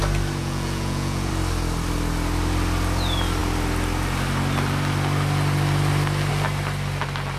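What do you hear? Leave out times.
VW Golf R's turbocharged four-cylinder engine running just after being started, idling as the car reverses slowly out of a garage, its note shifting slightly as it moves.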